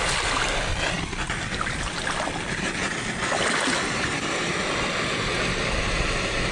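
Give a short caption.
Wind buffeting the microphone, with the rustle and snap of leafy branches now and then as someone pushes through dense brush on foot.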